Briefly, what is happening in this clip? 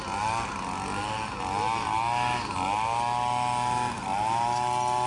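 Gas-powered handheld leaf blower revving up and down as it blows crash debris off the road.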